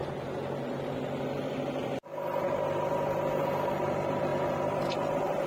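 Diesel engines running steadily: a John Deere tractor pulling a loaded trolley, then, after a sudden cut about one and a half seconds in, the JCB backhoe loader and tractors at the loading site with a louder steady hum.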